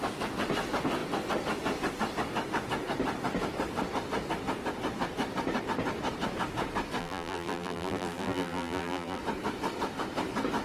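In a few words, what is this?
train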